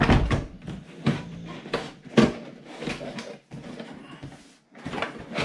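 A large cardboard box being handled on a table: a series of knocks, scrapes and rubbing as it is turned over and set down, the sharpest knock about two seconds in.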